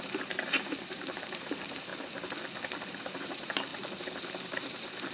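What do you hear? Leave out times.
Food sizzling on a hot griddle pan.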